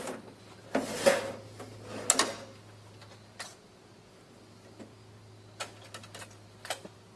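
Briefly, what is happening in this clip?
Sheet-metal picture-monitor chassis of an RCA TR-70B quadruplex recorder being pulled out on its slide rails and tilted down.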